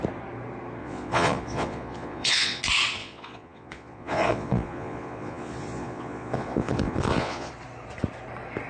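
A 473 ml can of Mountain Dew Purple Thunder being opened by its pull tab: a sharp crack about two and a half seconds in, followed at once by a short hiss of carbonation escaping. Light clicks and knocks from handling come before and after.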